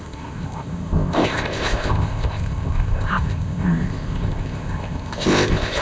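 Shallow sea water splashing and sloshing as a hooked giant trevally is played in close to the wading angler, with a loud splash near the end. A steady low hum runs underneath.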